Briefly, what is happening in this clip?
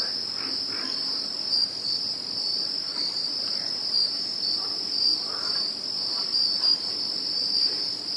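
Night chorus of crickets: a steady, dense high-pitched trill, with faint short sounds scattered beneath it.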